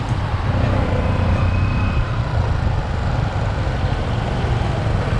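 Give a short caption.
Motorcycle engine running at low speed, a steady low rumble, with wind noise on the microphone.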